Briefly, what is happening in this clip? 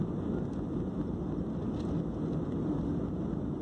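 Steady low rumble inside the cabin of an Airbus A320-family jet airliner: its jet engines running at low power with rolling and airflow noise as it taxis on the ground. The pitch and loudness stay even, with no spool-up for takeoff.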